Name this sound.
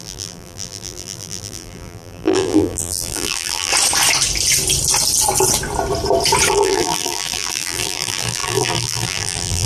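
water tap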